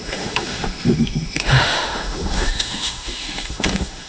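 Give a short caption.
Handling noise from a baitcasting rod and reel on a small boat.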